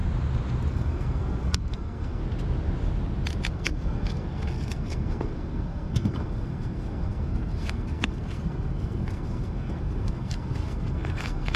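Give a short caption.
Sharp clicks and snaps, scattered about a dozen times, from diagonal cutters snipping and hands working among wiring and pipe insulation inside an air-conditioner condensing unit. A steady low rumble runs underneath.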